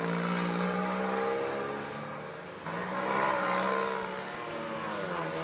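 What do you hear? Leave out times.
Rally car engines driven hard through a tight cone course: the revs climb and drop over and over with gear changes, with the odd tyre squeal.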